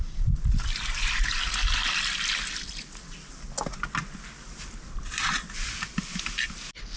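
A brief rush of water lasting about two seconds, among low thumps, followed by a few sharp clicks and knocks.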